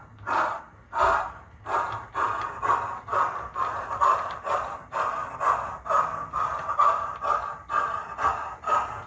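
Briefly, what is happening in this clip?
Sound decoder in a model of Merchant Navy class steam locomotive 35004 playing steam exhaust chuffs as the engine works its train.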